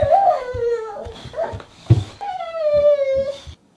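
A toddler's wordless voice: two long, wavering calls, the second sliding slightly down in pitch, over soft thumps of her hands and feet on carpeted stairs as she climbs.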